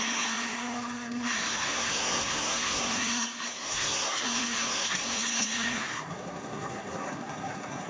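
Milling machine spindle running with a steady motor hum and high whine while a drill bit cuts into an aluminum plate. The sound breaks off abruptly a couple of times, then drops to a quieter background about six seconds in.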